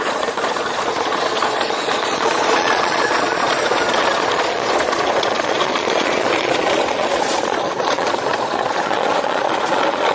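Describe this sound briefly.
Small electric motor of an RC pickup truck running as it tows a line of plastic toy trucks, their hard plastic wheels rattling along a rough concrete path.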